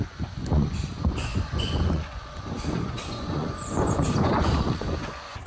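Motorised Alluroll aluminium roller garage door, remote-operated, rolling up from closed to fully open, running continuously for several seconds.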